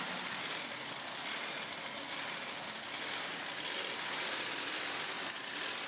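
Monster truck engine running loud and steady as the truck drives past at low speed.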